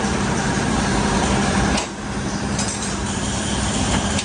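Steady workshop machinery noise with a low hum that drops away about one and a half seconds in, and a few sharp metallic knocks near the end.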